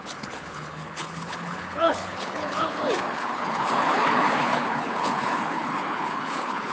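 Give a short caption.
Footsteps on a wet, slushy road with faint voices in the background.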